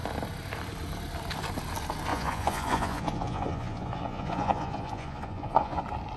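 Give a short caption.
Footsteps crunching on gravel, an irregular run of short crunches and clicks.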